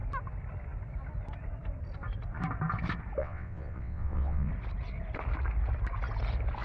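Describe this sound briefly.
Hands splashing and sloshing in shallow muddy pond water while groping for fish.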